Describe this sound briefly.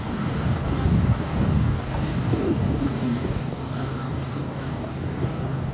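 Compact SUV driving slowly past across a parking lot.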